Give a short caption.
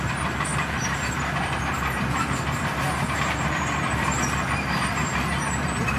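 Komatsu D41PX crawler bulldozer's diesel engine running steadily under load as it pushes a pile of red gravel, with the continuous clatter of its steel tracks.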